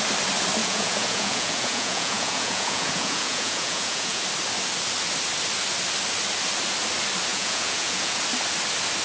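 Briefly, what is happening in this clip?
Waterfall and its stream rushing over rocks.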